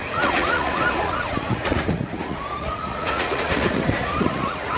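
Emergency-vehicle siren: runs of a fast yelping warble, with a slower rising wail in the middle, over the chatter of a crowd.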